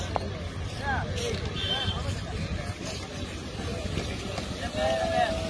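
Indistinct voices of several men talking and calling out, over a steady low rumble; one voice holds a single drawn-out call about five seconds in.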